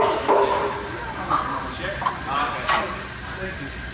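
Steel weight plates and the plate-loaded leg press clanking: two sharp metal knocks close together near the start, the loudest sounds here, and another about three seconds in.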